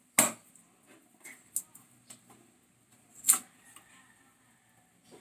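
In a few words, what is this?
coconut cracking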